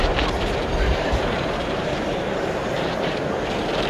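Steady crowd din of a busy convention hall: many voices talking at once, blurred into an even roar with no single voice standing out.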